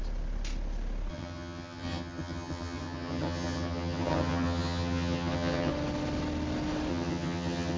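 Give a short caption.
Volvo B7TL double-deck bus's engine cooling fan and engine heard inside the bus, a loud steady hoover-like drone while the bus stands.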